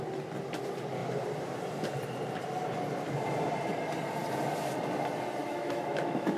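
Running noise heard inside a JR East E233 series electric train's motor car: steady wheel and rail rumble with a few short clicks of the wheels passing over rail joints.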